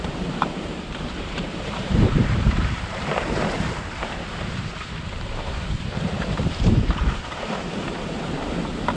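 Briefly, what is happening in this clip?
Wind noise on the microphone of a ski-pole-mounted GoPro, surging in uneven gusts, over a steady hiss of skis sliding on packed snow.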